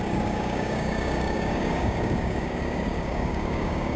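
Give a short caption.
Single-cylinder four-stroke 9 hp engine of a rental go-kart running hard, heard from on board.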